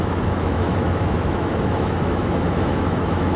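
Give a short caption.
Steady road noise inside a car's cabin at highway speed, the even rush of tyres and wind.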